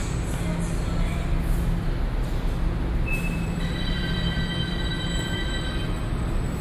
Neili Station, Taoyuan - Station hall
Station hall, Broadcast station message, Sony PCM D50 + Soundman OKM II